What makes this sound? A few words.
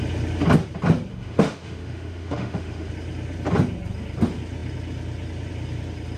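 loader engine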